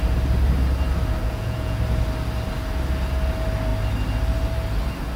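Diesel engine of a yellow track maintenance machine running as it pulls away: a low rumble with a thin steady whine above it, slowly fading.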